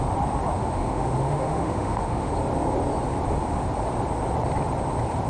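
Steady low outdoor background rumble with no distinct events, and a faint steady high-pitched tone above it.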